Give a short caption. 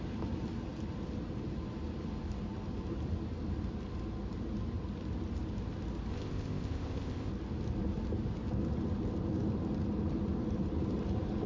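Steady in-cabin road noise of a car driving on a wet freeway: a low rumble from the engine and from tyres on wet pavement.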